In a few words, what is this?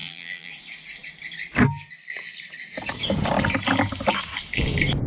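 birds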